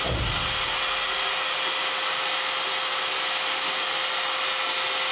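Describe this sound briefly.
Steady machine noise.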